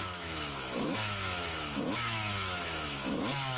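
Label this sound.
motorcycle engine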